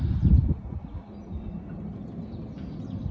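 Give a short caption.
Low rumble of wind buffeting the phone's microphone on an open boat deck.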